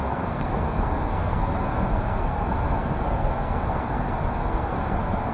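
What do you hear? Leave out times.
Loud, steady roar of a whitewater standing wave and rapids at a river kayak play spot.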